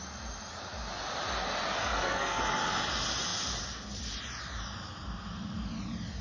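Electric ducted fan of a 3D-printed RC F-35A jet model spooling up with a rising whine and running at full power on its takeoff run, loudest about one and a half to two and a half seconds in as it rushes past, then the pitch falls away as it lifts off and climbs out.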